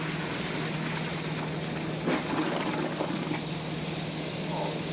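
Vintage automatic washing machines running, a steady motor hum under the churning and sloshing of wash water.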